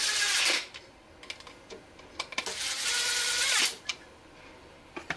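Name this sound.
impact driver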